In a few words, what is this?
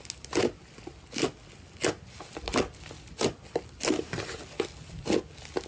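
slime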